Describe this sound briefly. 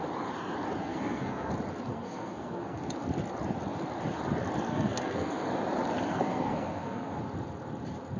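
Bicycle being ridden along a road.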